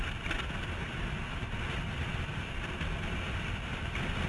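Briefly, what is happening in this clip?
Wind rushing and buffeting on the microphone of a handlebar camera on a road bike descending fast.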